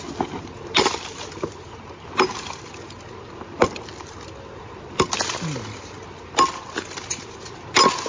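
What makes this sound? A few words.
pickaxe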